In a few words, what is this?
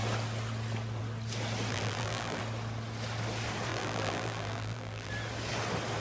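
waves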